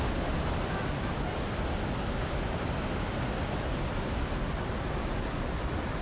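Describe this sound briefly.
A shallow clear stream rippling briefly.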